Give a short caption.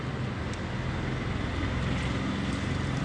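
A motor running steadily somewhere, a low hum with a rumble under it.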